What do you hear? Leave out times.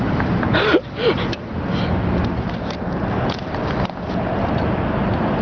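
Steady outdoor background rumble.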